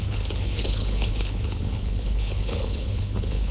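Domestic cat purring, a steady low rumble.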